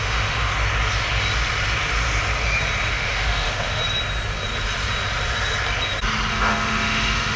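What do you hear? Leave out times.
Heavy diesel earthmoving machinery, dump trucks and Komatsu crawler bulldozers, running with a steady low rumble.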